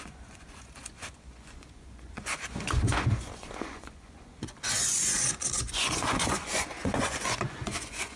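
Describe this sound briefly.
Cardboard template sliding and rubbing over a galvanized steel sheet while a marker draws lines across the metal, in several short bouts with quiet gaps between.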